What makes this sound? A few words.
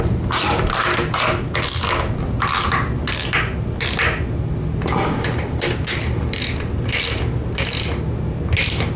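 ratchet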